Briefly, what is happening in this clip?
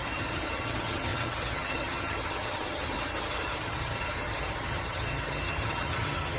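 Wood-Mizer portable band sawmill running, its engine droning steadily under a constant high hiss.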